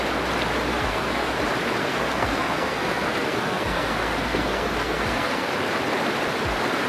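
Shallow, fast-flowing stream rushing over rocks: a steady, even rush of water, with a few soft low thumps now and then.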